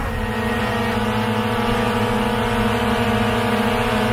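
DJI Mavic Air 2-series quadcopter on LED propellers hovering low after take-off. Its motors and propellers make a steady buzzing whine that holds one pitch.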